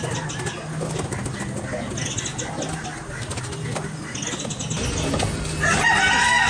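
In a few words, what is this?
rooster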